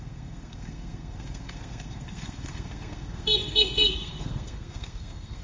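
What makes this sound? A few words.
vehicle horn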